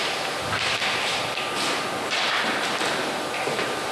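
A small sheet of paper rustling in the hands as it is folded in half: several soft, short rustles about a second apart.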